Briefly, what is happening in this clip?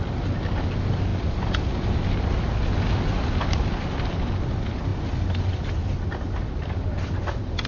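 Wind rumbling on the microphone of a camera riding on a moving bicycle, with steady road noise and a few scattered small clicks and rattles.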